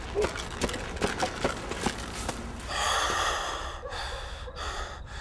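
A rapid run of sharp knocks and scuffs, then a man breathing hard in loud, ragged gasps, with short breaks between breaths.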